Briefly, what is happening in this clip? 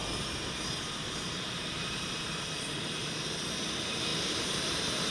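HondaJet's twin over-the-wing turbofan engines running on the ground.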